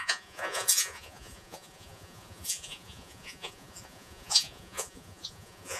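Close-miked eating sounds: wooden chopsticks clicking against the dishes and mouth noises of chewing kimchi, in short sharp irregular clicks and crunches.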